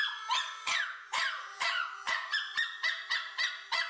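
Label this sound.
harmonica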